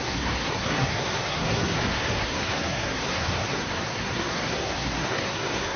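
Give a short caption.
Heavy rain pouring down in a storm, a steady dense hiss.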